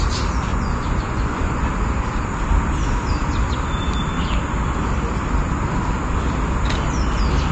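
Outdoor ambience: a steady hiss of insects and background noise, with short, falling bird chirps scattered throughout.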